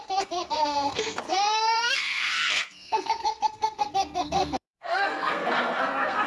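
High-pitched laughter in quick, even pulses, with a rising whoop about one and a half seconds in. It cuts out abruptly for a moment about four and a half seconds in, then carries on rougher.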